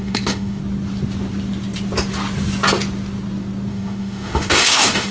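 Handling noises at a workbench: a few light clicks, then a louder brief rustling scrape near the end, over a steady low hum.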